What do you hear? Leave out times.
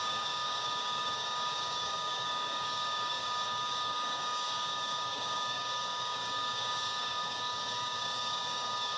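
Boeing CH-47 Chinook's twin turboshaft engines running at ground idle, a steady high turbine whine of several fixed tones over a rushing hiss, with the tandem rotors turning slowly on the ground.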